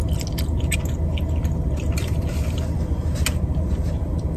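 Someone chewing a mouthful of pasta with faint, scattered mouth clicks, over the steady low rumble inside a parked car. A single sharper click comes about three and a half seconds in.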